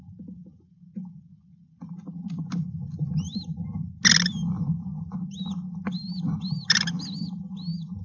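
A series of short, high chirping calls, about eight of them over several seconds, from an American kestrel nest box, with two sharp loud scrapes or knocks and a low rustling underneath.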